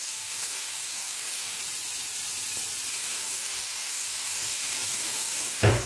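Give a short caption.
Shredded carrots frying and sizzling in a steel kadhai with panch phoron and ginger, stirred in the pan.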